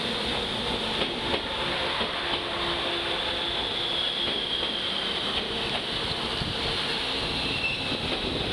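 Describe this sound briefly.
JNR 485-series electric train running slowly into the station, its wheels clicking over rail joints a few times early on while a high squeal from the wheels and brakes slowly falls in pitch.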